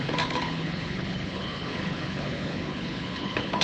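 Steady background traffic noise, with a few short sharp clicks about half a second in and again near the end.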